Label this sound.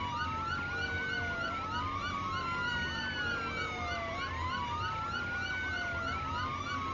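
siren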